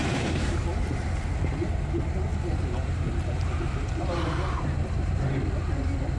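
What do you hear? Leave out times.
Chevrolet Blazer RS engine idling with a steady low hum as the SUV creeps slowly back and forth, with a few brief louder bursts of sound.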